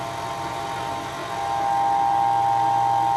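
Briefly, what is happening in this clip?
CNC milling machine's end mill side-milling the edge of a cast iron square.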